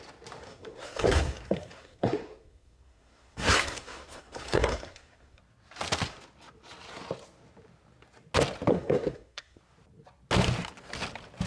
Sound effects > Objects / House appliances
Rustling Cardboard
Various sounds made from cardboard.
material, cardboard, paper, box, rustle, scrape